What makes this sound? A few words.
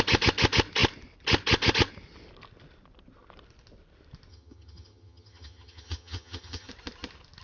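airsoft gun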